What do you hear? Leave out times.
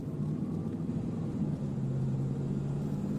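Inside the cabin of a 1996 Ford Explorer with the 5.0L V8: steady engine and road drone while driving.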